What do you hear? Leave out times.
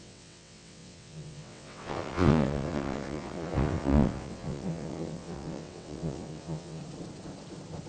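Thunderstorm: steady rain with thunder.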